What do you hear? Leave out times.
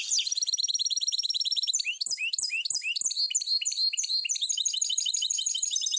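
Agate canary singing.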